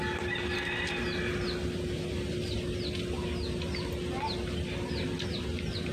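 Chickens clucking, with a rapid run of short, high, falling chirps over a steady low rumble and hum. There is a single sharp click about half a second in.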